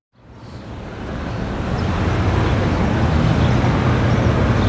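Street ambience fading in over about the first two seconds, then holding steady: a low rumble of traffic and general city noise.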